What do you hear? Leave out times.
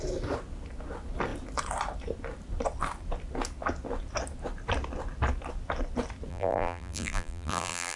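Biting and chewing flaky puff pastry: a steady run of crisp, crackly crunching, with several loud bites standing out.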